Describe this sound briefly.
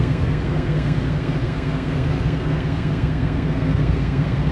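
Steady low rumble of a vehicle, with a faint hum that wavers slightly in pitch.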